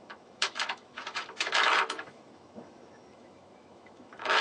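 A stainless steel bolt clicking and scraping against the steel deck as it is fed through a freshly drilled hole to test the fit. There is a string of short metallic clicks and a couple of brief scrapes, then a louder rasp near the end.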